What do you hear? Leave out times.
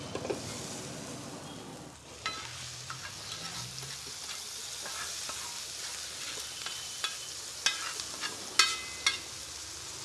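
Onions frying in butter in a hot pan, with a steady sizzle.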